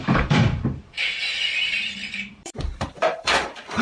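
Dull thuds and light knocks of tossed toilet rolls landing and striking things in a room, with a rustling hiss lasting about a second in the middle and a quick run of knocks near the end.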